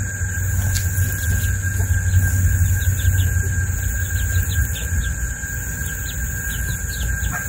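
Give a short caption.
Serama chickens clucking softly.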